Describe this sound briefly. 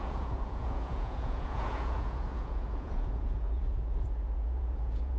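A car driving, with steady road and wind noise over a heavy low rumble and a few brief swells.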